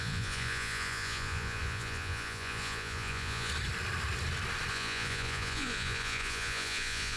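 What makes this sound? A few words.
rapids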